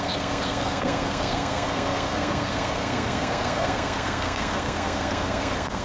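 Steady outdoor background noise with a low rumble, broken by a sharp click about a second in and another near the end.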